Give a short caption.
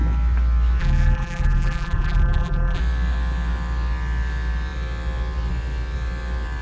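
Andis five-speed electric dog clipper running continuously as it is pushed through a matted coat, a steady motor buzz whose level dips and swells slightly with the work.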